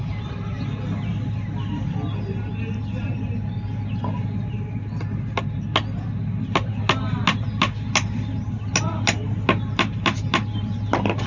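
A ball-peen hammer tapping a thin metal pin into a wooden branch. About halfway through come about thirteen sharp, separate strikes in two quick runs with a short pause between, two or three blows a second.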